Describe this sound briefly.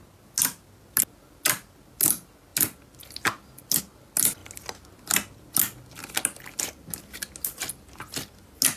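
Slime squished and kneaded by hand, a dense run of crackling clicks.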